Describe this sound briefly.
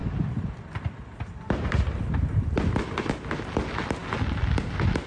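Aerial fireworks.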